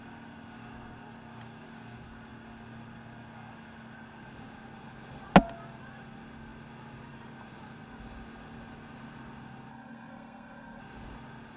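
Speedboat engine running steadily under way, with water rushing and spraying along the hull. A single sharp knock about five seconds in is the loudest sound.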